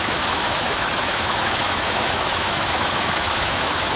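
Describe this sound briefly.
Small waterfall pouring down a rock face into a shallow stream: a steady, even rush of falling and splashing water.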